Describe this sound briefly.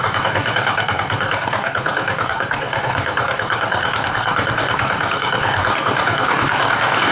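Single-cylinder diesel engine of a two-wheel hand tractor running steadily under load with a fast, even chugging, as it drags a levelling board through tilled soil.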